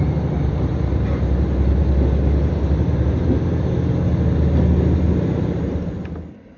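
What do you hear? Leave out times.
Diesel railcar running under power, heard from inside the car as a steady low engine drone with rolling noise.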